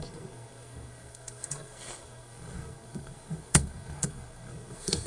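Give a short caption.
Small irregular clicks and taps of hands handling wires and a diode in a record player's chassis.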